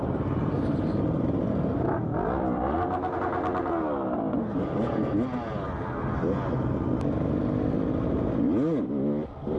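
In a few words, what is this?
motorcycle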